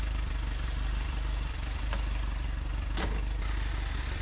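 Mercury outboard motor idling steadily with a regular low throb, just started on a jump from a car after its battery went flat. A single sharp knock about three seconds in, the car's bonnet being shut.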